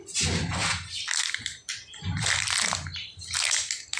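Crunchy biscuit being chewed close to the phone's microphone: irregular bursts of crunching, mixed with handling noise from the phone.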